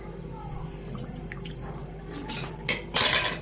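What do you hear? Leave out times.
Insect chirping.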